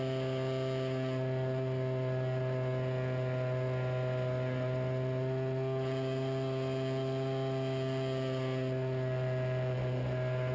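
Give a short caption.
Engine and propeller of a radio-controlled Extra 260 model aerobatic plane, heard from its onboard camera.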